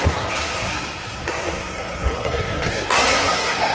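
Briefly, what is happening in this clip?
Badminton doubles rally: racket strokes on the shuttlecock and players' footfalls on the court.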